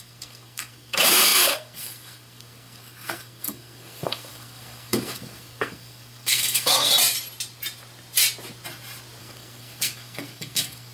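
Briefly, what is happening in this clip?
Cordless drill boring an inch-deep hole into pressure-treated 2x2 lumber, its bit fitted with a depth stop: a few short trigger bursts.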